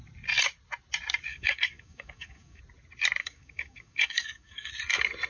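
Sharp metal clicks and scrapes of a Romanian AK-47 bayonet being worked against its steel scabbard to form the wire-cutter scissors. The clicks come in several short clusters.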